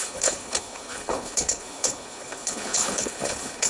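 Poker chips clicking together as a player handles them at the table: a scatter of light, irregular clicks.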